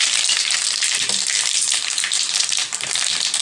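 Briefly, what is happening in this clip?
Curry leaves, mustard seeds and urad dal sizzling in hot oil in an aluminium kadai: a steady frying hiss.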